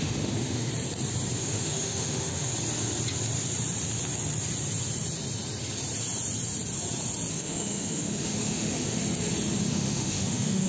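Octopus sizzling on a hot flat-top griddle, a steady loud hiss, with road traffic rumbling underneath.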